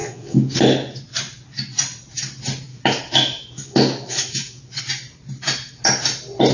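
Small plastic squeeze bottle of Elmer's glitter glue shaken and squeezed upside down to get the glue out, giving a run of sharp plastic clicks and knocks, two or three a second.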